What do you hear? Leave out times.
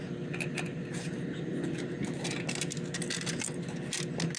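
Small tools and parts being handled: irregular light clicks, taps and rattles over a steady low hum.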